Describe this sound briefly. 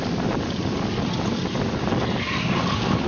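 Wind buffeting the microphone in a steady low rumble, mixed with a car engine running on the track.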